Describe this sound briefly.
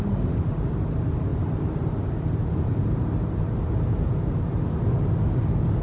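Mercedes-Benz C250 with a catless downpipe and full turbo-back exhaust, heard from inside the cabin accelerating hard at highway speed.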